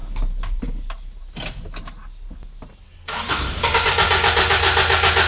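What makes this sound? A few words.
pickup engine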